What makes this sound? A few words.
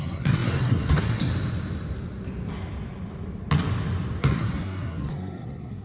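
basketball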